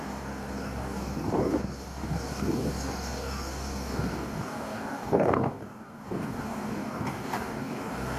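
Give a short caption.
Komatsu PC130 hydraulic excavator's diesel engine running steadily.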